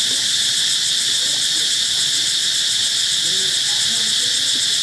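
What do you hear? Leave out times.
A steady, high-pitched chorus of insects droning without a break.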